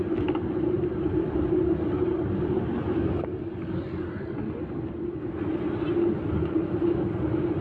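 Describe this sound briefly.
Engine of a motor vehicle being ridden at road speed, a steady hum with wind and road noise, heard from on board.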